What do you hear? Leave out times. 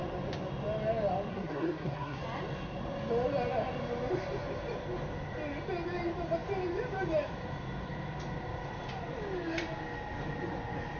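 Dubai Metro train running, heard from inside the carriage: a steady low rumble with several constant whining tones over it.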